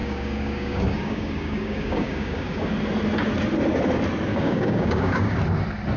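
Refuse collection lorry running with a steady low hum, and a rattling, clattering noise that builds about two and a half seconds in and dies away near the end.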